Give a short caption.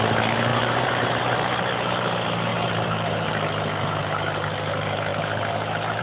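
An old engine running steadily at a low, even pitch, growing gradually fainter.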